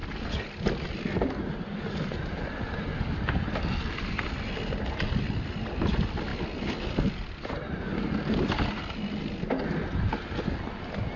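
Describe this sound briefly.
Mountain bike ridden fast down a winding dirt singletrack: a steady low rumble of tyres and frame with frequent knocks and rattles from the bike going over bumps.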